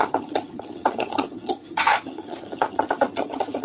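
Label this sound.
table saw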